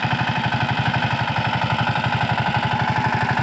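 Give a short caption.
Kamco Super DI 12 hp power tiller's diesel engine running steadily while its rotary tiller churns dry soil, with a fast, even diesel clatter.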